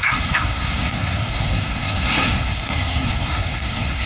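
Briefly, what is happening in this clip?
A bird calling.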